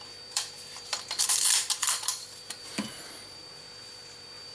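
Manual 35 mm film SLR being cocked and reset by hand: light mechanical clicks from the wind lever and shutter-speed dial, one about half a second in, a quick run between one and two seconds in and another around three seconds, with no shutter release in between.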